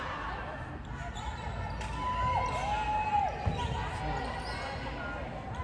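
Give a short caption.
Volleyball rally on a hardwood gym court: the ball being struck, short sneaker squeaks on the floor, and indistinct voices of players and spectators, all echoing in the hall.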